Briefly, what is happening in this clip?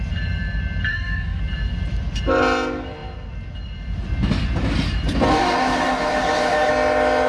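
CSX freight train's diesel locomotive horn sounding for the crossing.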